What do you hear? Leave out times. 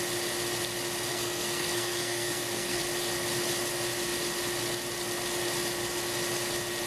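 CNC cylindrical grinder straight-grinding a steel shaft under a flood of coolant: the steady hiss of wheel and splashing coolant, with a constant hum and a high whine from the machine's spindle and drives.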